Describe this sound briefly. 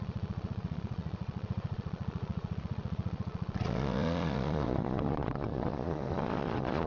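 Vespa GTS 250 i.e. scooter's single-cylinder four-stroke engine idling with an even, fast low beat while stopped.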